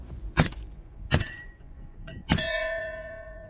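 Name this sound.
rifle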